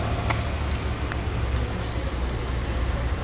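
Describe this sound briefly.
Steady low rumble of street traffic, with a few faint sharp clicks.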